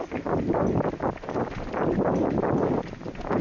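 Mountain bike clattering over rocky singletrack: a dense, irregular run of knocks and rattles from the tyres hitting rock and the frame and chain shaking.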